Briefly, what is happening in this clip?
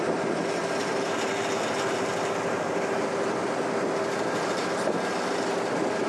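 Steady drone of a river ferry's engines under way, with a constant hum and a few held tones over a rushing noise.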